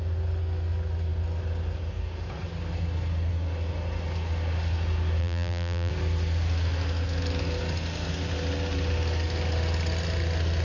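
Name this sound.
loader engine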